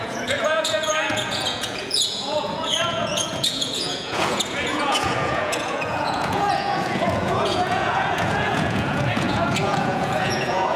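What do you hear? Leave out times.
Basketball game sounds in a large echoing gym: a ball bouncing on the hardwood floor and players calling out to each other, with many short sharp knocks and squeaks from play on the court.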